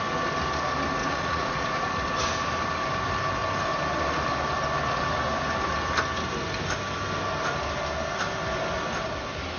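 Moba Forta GT100 egg grader running: a steady mechanical clatter from the roller conveyor and drives carrying eggs, with a constant whine and a few sharp clicks.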